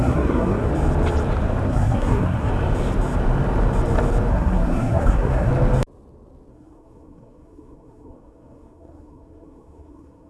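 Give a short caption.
A car on the road heard from inside: loud, steady road and wind noise with a heavy low rumble.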